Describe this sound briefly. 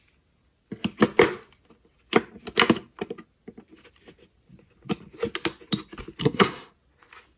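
An AA battery being clicked into the plastic battery holder of a quartz wall-clock movement: three short bursts of clicks and plastic rattles.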